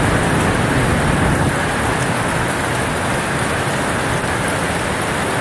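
Heavy rain pouring down steadily in a thunderstorm downpour, an even rushing hiss with no let-up.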